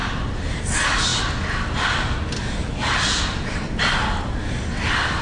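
A large group of dancers breathing audibly together in short, sharp gasps, about one every second, some in quick pairs.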